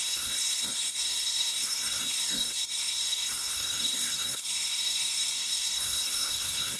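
Grizzly combination jointer-planer running with a steady high whine while a board is fed over the cutterhead for face jointing. The sound cuts off suddenly near the end.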